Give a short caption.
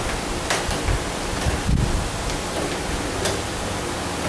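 An African grey parrot's beak clicking and tapping on a plastic dish-drying rack.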